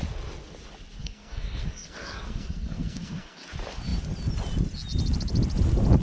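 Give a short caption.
Footsteps swishing through tall dry grass, with wind buffeting the microphone.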